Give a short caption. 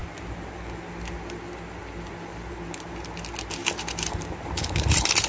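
Water boiling in a small electric pot, with a steady bubbling and scattered small pops.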